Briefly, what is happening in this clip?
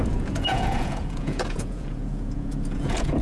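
The engine of a 2002 Chevrolet TrailBlazer, a 4.2-litre inline-six, running at low speed as the SUV reverses, heard from inside the cabin.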